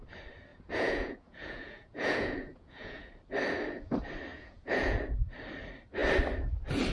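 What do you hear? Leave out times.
A man panting hard close to the microphone.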